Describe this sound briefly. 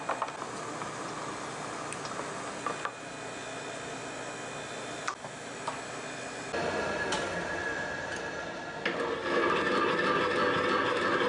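Spatulas stirring and scraping thick cake batter against stainless steel bowls, with scattered knocks on the metal.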